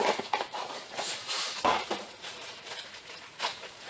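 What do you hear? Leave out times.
A new transmission speed sensor being unpacked from its cardboard parts box and wrapping.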